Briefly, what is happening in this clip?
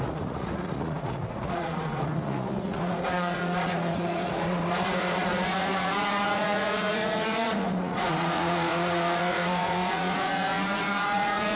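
Honda race car's four-cylinder engine heard from inside the cockpit at racing speed. Its pitch climbs steadily in long pulls through the gears, broken several times by drops as the driver lifts, brakes and shifts for corners.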